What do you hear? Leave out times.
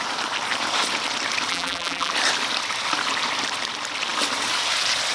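Thick, reduced spice-paste sauce sizzling and bubbling around pork trotters in a steel wok, a steady dense crackle full of small pops.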